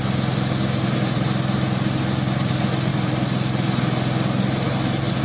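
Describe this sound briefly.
Homemade bandsaw mill's small gas engine running steadily under load while the band blade saws through a black walnut log.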